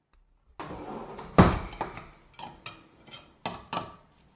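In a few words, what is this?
knife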